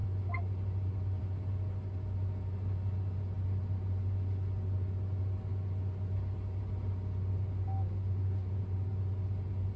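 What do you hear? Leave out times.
Combine harvester heard from inside its cab, a loud, steady low drone of engine and threshing machinery while it cuts durum wheat and unloads grain through its auger into a grain cart.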